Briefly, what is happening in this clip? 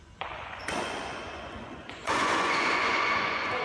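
Badminton rackets striking the shuttlecock in a doubles rally: four sharp hits.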